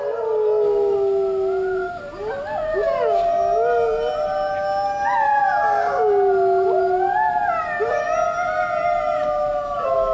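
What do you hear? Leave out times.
A pack of wolves howling in chorus: several long, overlapping howls that slide down in pitch.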